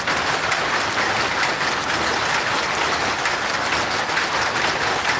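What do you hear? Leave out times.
Weaving looms in a cotton lungi factory running together: a loud, dense, continuous clatter, called tremendous noise.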